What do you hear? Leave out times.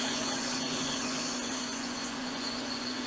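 Hot air rework station blowing steadily while desoldering the charging IC (Tristar 1612A1) from an iPad mini 5 logic board, with a constant low hum under the airflow.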